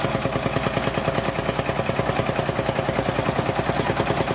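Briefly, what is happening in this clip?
Vintage Track Marshall crawler tractor's engine running steadily as it pulls a plough through stubble, with a rapid, even exhaust beat.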